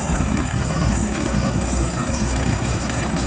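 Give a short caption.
Crawler tractor engines running steadily under load as they pull ploughs through heavy soil, a continuous low drone.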